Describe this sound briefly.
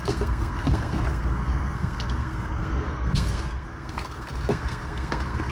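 Gym chalk slabs crushed and crumbled between the hands.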